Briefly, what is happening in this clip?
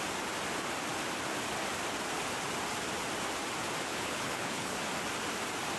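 Heavy whitewater rapids: a steady, loud rush of churning river water.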